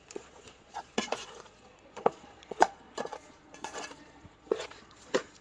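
A cooking spoon knocking and scraping against a pot: about fifteen sharp, irregular clinks.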